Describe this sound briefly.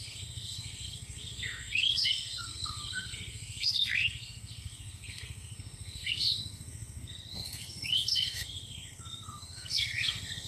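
Birds chirping.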